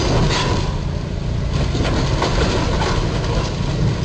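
Box truck's roof scraping and crunching against a low steel crash beam as the truck drives under it, with several sharp cracks of the roof being torn open over a low engine rumble.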